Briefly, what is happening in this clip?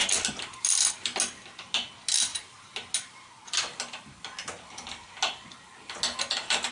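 Socket-wrench ratchet clicking in quick runs as a long hex socket on an extension backs out the 5 mm hex bolt at the bottom of a suspension fork leg; the bolt has already broken free and turns easily.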